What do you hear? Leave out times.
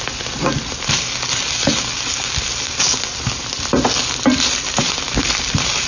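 Diced onions and tomato paste sizzling in a ceramic-coated frying pan, with a wooden spatula scraping and knocking against the pan as they are stirred.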